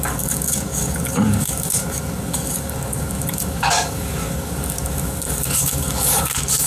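Scattered light clicks of metal chopsticks against a bowl, with soft eating sounds from a person chewing crisp-edged fried egg.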